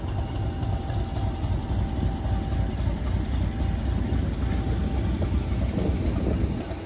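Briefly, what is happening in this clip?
Class 50 diesel locomotive 50026's English Electric 16CSVT V16 diesel engine idling.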